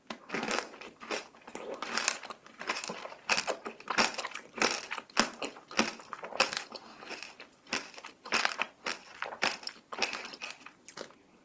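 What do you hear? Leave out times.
Close-miked crunching and chewing of tanghulu: the hard sugar shell on candied fruit cracking between the teeth in many sharp crunches, with wetter chewing between them.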